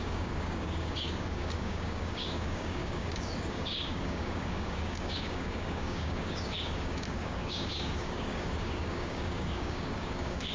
富世村, Sioulin Township - Small village
In the woods, Cicadas sound, Birdsong sound, The weather is very hot, Small village, Noise from nearby factories
Zoom H2n MS+XY
Sioulin Township, 花4鄉道, 27 August 2014